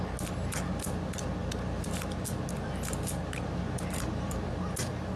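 Small, irregular metal clicks of a hook pick working the pins of a laminated steel padlock's four-pin brass cylinder under a tension wrench, over a steady low hum.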